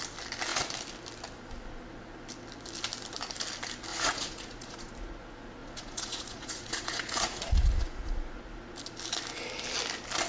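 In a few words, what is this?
card pack wrapper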